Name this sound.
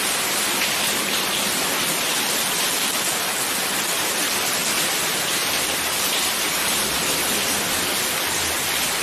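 rain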